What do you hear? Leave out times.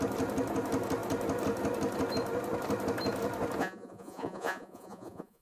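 Electric sewing machine running a straight seam through a lining fabric in a fast, even stitching rhythm.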